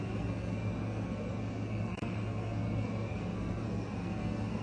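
Window air conditioner running: a steady hum of its fan and compressor, with a faint high whine over it.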